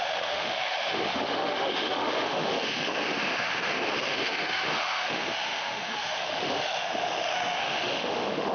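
Twin CFM56 turbofans of a Boeing 737-800 running at taxi power as the jet turns around on the runway, a loud, steady jet rush.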